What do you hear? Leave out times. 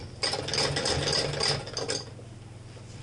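Antique hand-crank sewing machine, an L.O. Dietrich Vesta sold by J.D. Williams & Co of Manchester, stitching in three runs of fast, even clicking.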